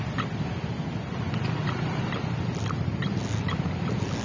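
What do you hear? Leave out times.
A motorcycle engine running steadily at low speed in stop-and-go traffic, with wind noise on the microphone and the sound of surrounding road traffic.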